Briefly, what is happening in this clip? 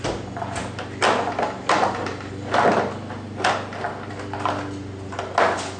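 Plastic scooter floorboard and body panels being worked loose by hand: a run of irregular clicks, knocks and scraping rattles.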